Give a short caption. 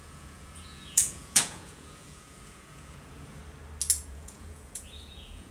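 Locking pliers clamping onto and releasing the wire connectors of an old circular saw's wiring: about fifteen sharp metallic clicks and snaps at irregular intervals over a low steady hum.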